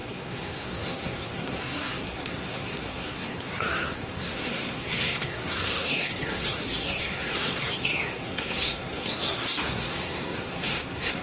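Soft, scattered rubbing and scratching strokes as white ochre paste is worked into the carved line work of a wooden club. Midway, a bird calls with a few short falling whistles.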